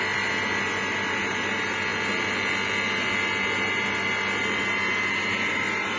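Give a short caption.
Steady electric buzzing hum with a thin, high whine held at nearly one pitch over it.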